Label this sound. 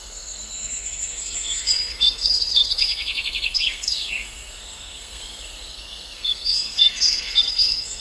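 bird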